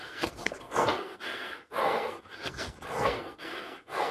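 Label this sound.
breathing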